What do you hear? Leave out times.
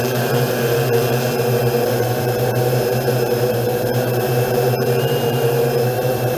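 Multirotor drone's electric motors and propellers running steadily, heard from the drone's own camera: a constant loud hum with a layer of higher whining tones.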